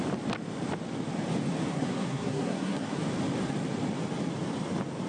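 Loud steady rush of wind and road noise inside a moving van's cabin, with wind buffeting the microphone.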